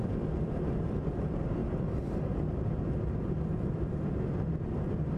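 Inside a car's cabin at highway speed: steady road and tyre noise over a low, even engine drone.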